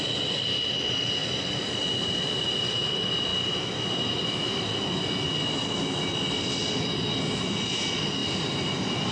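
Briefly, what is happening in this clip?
Jet fighter engines running: a steady high whine from the turbofans over a broad rushing noise, with no rise or fall in pitch, starting suddenly. Plausibly the MiG-29's twin turbofans.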